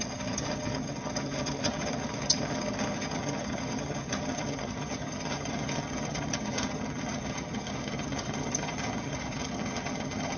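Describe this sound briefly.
Water trickling steadily from thin drain tubes into a stainless-steel sink, over a steady low hum, with a few sharp ticks.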